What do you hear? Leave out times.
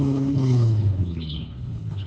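A Suzuki Katana off-roader's engine is revved.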